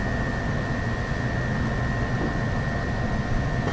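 Ryutetsu 5000 series electric train running, heard from inside the car: a steady rumble of wheels and running gear under a thin, steady high-pitched whine.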